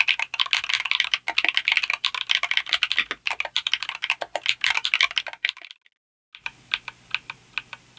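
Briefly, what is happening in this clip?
Mechanical keyboard with Akko V3 Cream Blue Pro tactile switches on an FR4 plate in a Tofu60 aluminium case, under MT3-profile PBT keycaps, being typed on fast. The clicks are dense and continuous.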